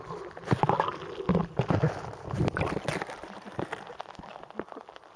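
Sea water heard by a camera held under the surface: gurgling and bubbling with many sharp clicks and knocks, busiest in the first half and thinning out toward the end.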